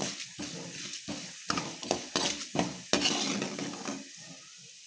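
Seasoning sizzling as it fries in hot oil in a pan, with a spoon scraping and knocking against the pan in quick repeated strokes as it is stirred. The stirring stops about a second before the end, leaving the quieter sizzle.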